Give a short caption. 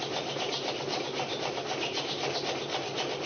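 Sawmill's horizontal saw cutting lengthwise through a large log: a steady rasping drone made of fast, even pulses.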